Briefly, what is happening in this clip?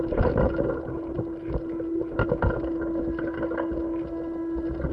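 A steady mid-pitched machine hum with irregular clicks and knocks over it.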